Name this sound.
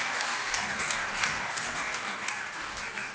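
audience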